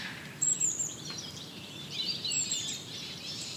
Court-St.-Étienne, Belgique - Redwing colony
A lot of city noises (cars, trains, planes, chainsaws, walkers) and behind the hurly-burly, a colony of Redwing, migratory birds, making a stop into this small pines forest.